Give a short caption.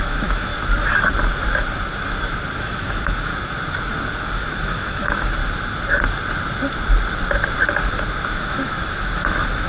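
Steady, muffled rushing of river rapids and a waterfall heard through a waterproof camera housing, with scattered sharp ticks and knocks of water against the housing or raft.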